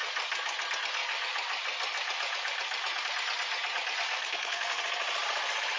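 Engine running with a rapid, even pulsing, easing down near the end.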